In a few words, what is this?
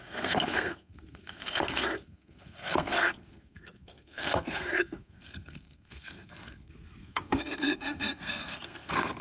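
knife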